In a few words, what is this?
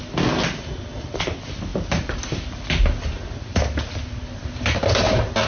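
footsteps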